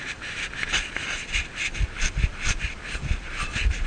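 A cat licking and grooming its fur right against the GoPro strapped to it: rapid, irregular rasping and rubbing on the camera housing, with soft low knocks.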